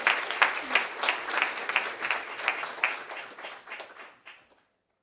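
Audience applauding, with individual sharp claps standing out from the crowd's clapping. The applause thins and fades away about four and a half seconds in.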